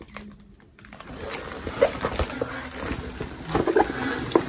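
Plastic-covered diamond painting canvas being handled and rolled: soft, irregular crinkling and rustling that starts about one and a half seconds in.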